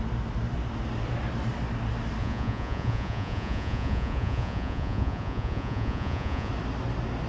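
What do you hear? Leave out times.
Steady low engine rumble of a fast catamaran ferry passing close by in harbour.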